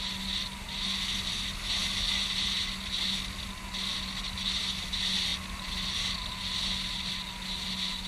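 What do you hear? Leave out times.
Boat engine running steadily as the boat cruises.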